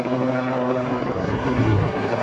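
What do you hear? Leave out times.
Pair of display helicopters flying overhead: a continuous rotor and turbine drone with steady low tones and higher tones that slowly slide in pitch as the aircraft move.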